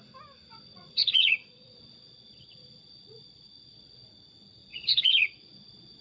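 Sooty-headed bulbul (kutilang) singing two short phrases about four seconds apart, each a quick run of falling notes.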